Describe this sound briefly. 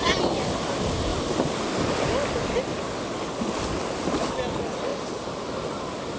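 Shallow sea surf washing and churning around the camera, with wind rumbling on the microphone. Faint voices are heard in the background.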